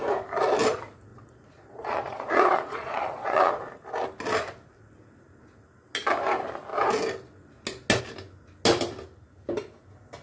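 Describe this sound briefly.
A steel spoon stirring and scraping through thin gravy in an aluminium pressure cooker, in rounds of quick strokes with short pauses between them.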